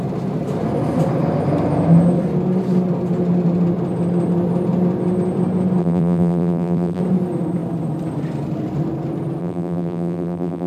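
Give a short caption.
Scania L94UB bus diesel engine heard from inside the passenger saloon, pulling and accelerating, its pitch climbing, holding and dropping back several times as the ZF automatic gearbox changes gear. Road rumble throughout, with a few sharp knocks and rattles from the body.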